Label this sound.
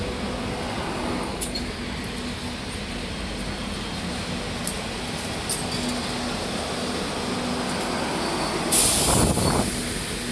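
heavy vehicle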